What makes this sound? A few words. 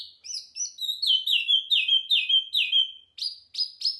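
songbird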